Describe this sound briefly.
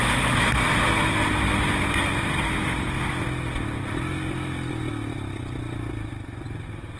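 A sport quad (ATV) engine runs under throttle on a dirt track. Its pitch climbs and drops again and again as the rider accelerates and shifts.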